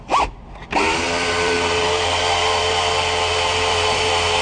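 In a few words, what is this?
power drill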